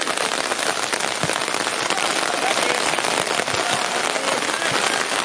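Steady rain: a dense hiss of many small drop ticks, running evenly throughout.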